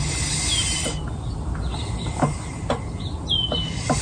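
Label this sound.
bird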